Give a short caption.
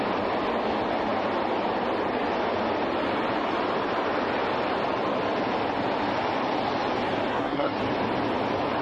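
RS-25 liquid-hydrogen/liquid-oxygen rocket engine (the Space Shuttle Main Engine) firing continuously in a static test: a steady, unbroken rushing roar that holds an even level throughout.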